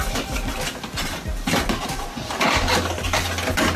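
Small cardboard product box being handled and opened by hand: light scraping, tapping and rustling of the packaging, with a sharper click near the end.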